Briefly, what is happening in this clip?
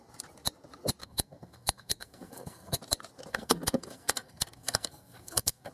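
Torque wrench ratcheting and clicking on the water pump bolts, a run of sharp metallic clicks at uneven spacing, as each bolt is checked at 19 foot-pounds.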